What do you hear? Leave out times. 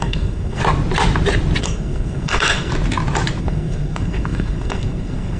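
Irregular clicks, taps and rattles of hard plastic being handled as a toy doll is put together: its battery-compartment cover is taken off and batteries are pressed into the compartment.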